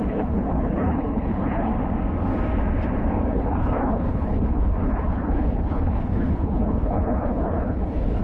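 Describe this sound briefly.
Boeing 777 freighter's two GE90-110B1L turbofans at takeoff thrust: a steady high fan whine over a deep rumble.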